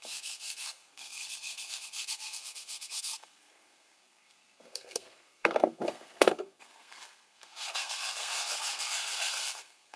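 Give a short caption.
Charcoal scrubbed and scribbled across rough handmade paper in runs of quick back-and-forth strokes with short pauses between them.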